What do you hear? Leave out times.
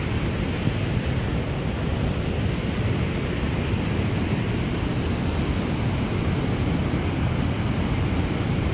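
Gullfoss waterfall, a large two-tiered falls on the Hvítá river, rushing steadily into its gorge: an unbroken wash of water noise, heavy in the low end.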